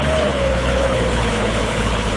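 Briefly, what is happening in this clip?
Kubota farm tractor's diesel engine running steadily under load as it pulls a rotary tiller through a flooded rice paddy.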